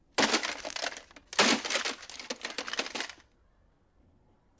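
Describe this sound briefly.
A clock radio being struck and smashed.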